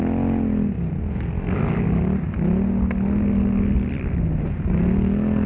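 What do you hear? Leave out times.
Polaris Scrambler XP1000 quad's twin-cylinder engine under race throttle, revving up and dropping back again and again.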